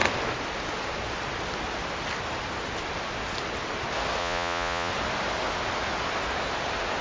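Steady rushing of running water from a forest stream, an even hiss with a couple of faint ticks.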